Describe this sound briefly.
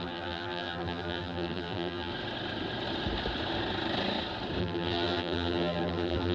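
KTM 450 EXC enduro motorcycle's single-cylinder four-stroke engine running while riding over a rough stony track.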